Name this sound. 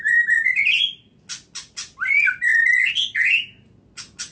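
shama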